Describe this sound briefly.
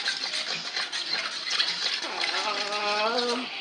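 A utensil stirring briskly in a metal saucepan, with a fast run of clinks and scrapes against the pan's sides and bottom.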